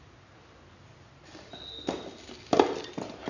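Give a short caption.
An upturned plastic dog bowl knocked and scraped across a tiled floor as a puppy noses it along, with the puppy's claws clicking on the tiles.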